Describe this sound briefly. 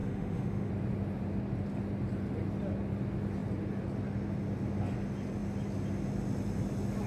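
A steady machine hum at a constant low pitch, with an even rushing noise underneath.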